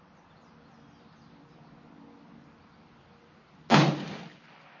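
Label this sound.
rifle shot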